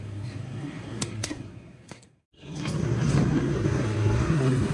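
Steady low rumble of a running vehicle engine, with scattered sharp metal clinks of tools on the leaf-spring fasteners. The sound drops out for a moment about two and a half seconds in, then the rumble comes back louder.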